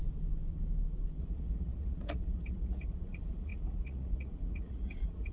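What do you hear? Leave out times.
Car cabin on a snow-packed road: steady low engine and tyre rumble with a few sharp knocks.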